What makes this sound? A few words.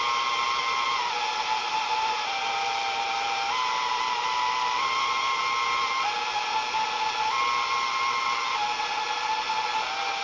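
radio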